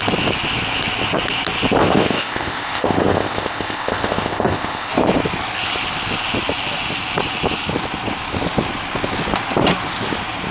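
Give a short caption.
Riding noise of a bicycle heard through a camera mounted on the bike: steady wind buffeting and tyre rumble on the path, with frequent short knocks and rattles from bumps.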